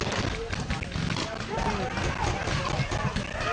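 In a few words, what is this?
paintball marker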